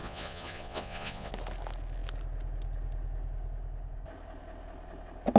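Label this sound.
plastic container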